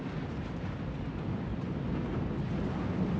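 Surf on a beach: a steady rumbling wash of waves that slowly builds.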